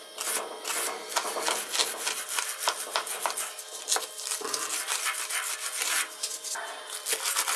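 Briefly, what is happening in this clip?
Wire brush scrubbing the threads of a rusty steel pipe nipple on top of a water heater in rapid, irregular scratchy strokes. The brushing cleans off old sealant before fresh Teflon tape and pipe dope go on.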